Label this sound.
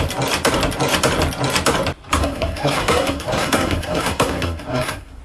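sewing machine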